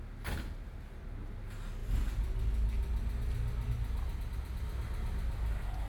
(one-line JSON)
{"title": "Yangmei, Taoyuan - Traffic Noise", "date": "2013-08-14 12:06:00", "description": "Noon, the streets of the community, traffic noise, Sony PCM D50+ Soundman OKM II", "latitude": "24.92", "longitude": "121.18", "altitude": "195", "timezone": "Asia/Taipei"}